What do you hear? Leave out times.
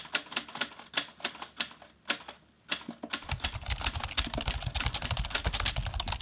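Fast keyboard typing.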